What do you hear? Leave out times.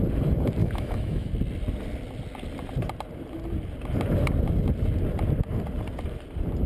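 Mountain bike riding fast down a dirt singletrack: a steady low rumble from the tyres on dirt and rock, with frequent rattles and knocks from the bike jolting over bumps, heard from a camera riding on the bike or rider.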